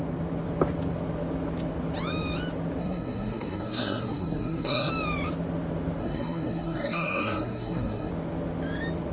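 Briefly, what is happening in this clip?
Young kittens meowing.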